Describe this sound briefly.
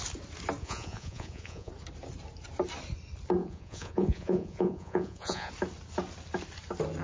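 Dogs right at the microphone on a wooden deck.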